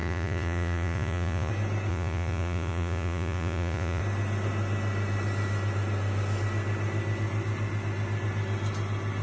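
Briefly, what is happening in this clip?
Feed mixer wagon running with a steady low drone from its engine and mixing augers as it unloads feed onto the feeding alley.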